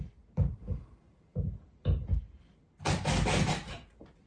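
A few short knocks of the bracket and drill being set against the ceiling, then a cordless drill runs for about a second, its bit boring into the ceiling drywall and wood.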